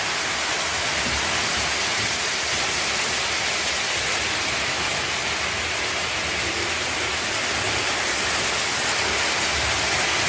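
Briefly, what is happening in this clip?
Several toy electric trains running at once on metal track, an American Flyer S gauge train on a wooden trestle and O gauge trains below: a steady rumble of wheels and motors.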